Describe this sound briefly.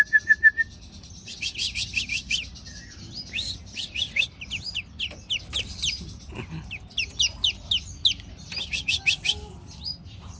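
A brood of newly hatched ducklings peeping.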